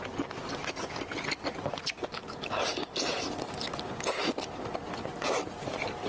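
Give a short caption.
Close-miked eating sounds.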